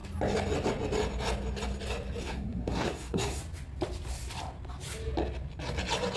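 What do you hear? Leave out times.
Steel chisel scraped in repeated strokes along a plywood door panel, stripping off the old peeling surface layer.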